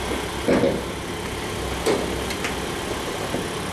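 2017 Mitsubishi ASX's engine idling with a steady low hum, broken by a couple of short knocks about one and two seconds in.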